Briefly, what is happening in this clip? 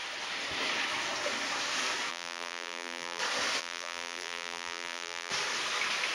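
Water sloshing and splashing steadily as a caver moves through a flooded low cave passage, with many small splashes and knocks.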